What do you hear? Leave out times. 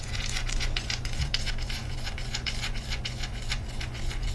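Rapid fingernail tapping and scratching on ice cubes close to the microphone, a quick run of crisp clicks, over a steady low hum.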